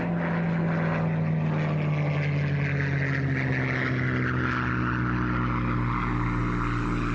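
Supermarine Spitfire's V12 piston engine running as the fighter flies low. The drone's pitch sinks slowly over several seconds.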